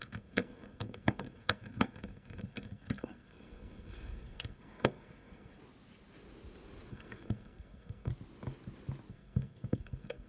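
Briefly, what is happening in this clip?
Small sharp clicks and taps of hand work inside a thermal camera's opened plastic housing, as the screw holding the sensor module is taken out and the module is gripped with the fingers to lift it free.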